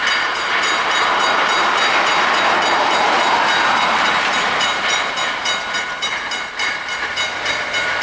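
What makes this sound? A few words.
steam locomotive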